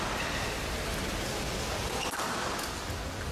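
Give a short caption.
Squash rally.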